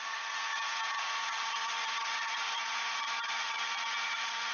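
Countertop blender running steadily as it purees soft baked sweet potatoes: a motor whine of unchanging pitch over a loud rushing hiss.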